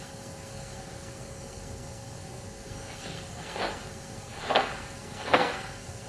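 Three sharp snaps from a kenpo karate practitioner's hand strikes, about a second apart, each louder than the last, over a steady hum.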